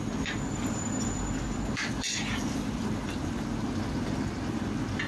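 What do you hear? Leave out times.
Cooking utensil knocking and clinking against a pot as vegetables are stirred: a handful of sharp, scattered knocks over a steady low hum.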